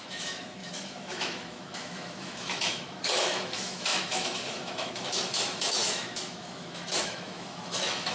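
Sheet-metal supermarket shelves being handled and hooked onto the slotted steel uprights of a rack: scattered metal clanks, knocks and scrapes, the loudest about three seconds in.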